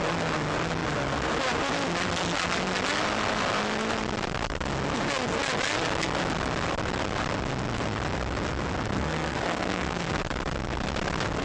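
Kia Picanto rally car's engine heard from inside the cabin, loud throughout, its pitch rising and falling repeatedly as the driver accelerates and lifts through the stage, over steady road and tyre noise.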